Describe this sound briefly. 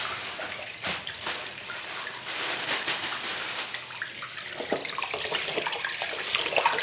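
Water running and splashing in a stainless-steel kitchen sink as raw chicken pieces are washed by hand in a bowl of water, with the crinkle of plastic bags and short knocks of handling throughout.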